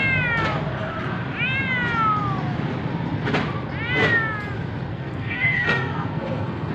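Cat meowing five times, about every one and a half seconds; each meow rises then falls in pitch.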